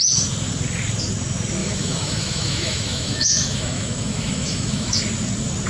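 Outdoor forest ambience: a steady high insect hiss, broken by three short high-pitched chirps, the loudest about a quarter-second in, another about three and a half seconds in and a fainter one near the end.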